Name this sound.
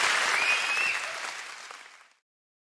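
audience applause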